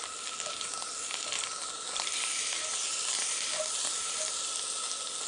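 Fried rice sizzling in a steel wok over a gas burner, with the metal spatula scraping and clicking against the wok as it is stirred. The sizzle grows a little louder about two seconds in.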